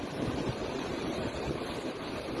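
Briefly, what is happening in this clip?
Steady rushing water of a waterfall and its rocky creek.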